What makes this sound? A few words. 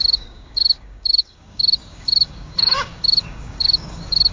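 cricket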